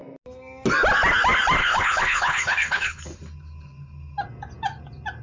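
A burst of loud, rapid ha-ha-ha laughter starts about a second in and lasts a couple of seconds. It is followed by quieter, short, rhythmic snickering in the second half, over a faint low hum.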